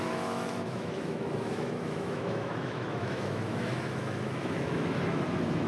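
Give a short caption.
A pack of dirt-track street stock race cars, their V8 engines running together around the oval. Several engines overlap, their pitch rising and falling as the cars lap and pass.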